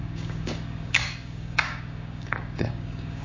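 A few sharp knocks of hockey gear being set down on a concrete floor, the loudest about a second in, over a steady low hum.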